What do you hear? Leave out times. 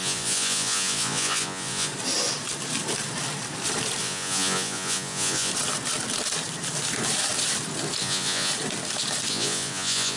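Shredded newspaper rustling and crinkling in quick, irregular crackles as pet mice scurry through it.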